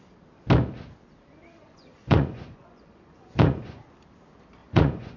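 Heavy, stomping dinosaur footsteps, the giant-footfall effect of a T-Rex walking: five booming thuds about one every second and a quarter, each dying away briefly.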